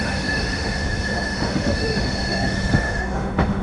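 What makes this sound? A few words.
train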